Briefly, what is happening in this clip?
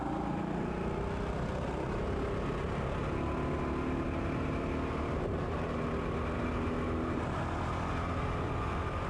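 Kart's single-cylinder 200cc four-stroke (GX200, 6.5 HP) engine running hard, heard onboard.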